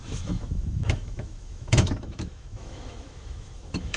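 Metal hand tools (socket ratchet, socket and wrench) clinking and knocking against a mounting bolt and the frame as a harness bolt is fitted. There are several short, separate clicks, the loudest about two seconds in.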